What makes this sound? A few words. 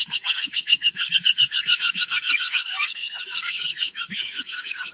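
animal chorus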